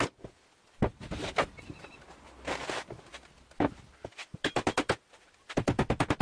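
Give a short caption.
Mallet blows on the edge of an aluminium door skin, struck against a hand dolly to fold it over the steel door frame.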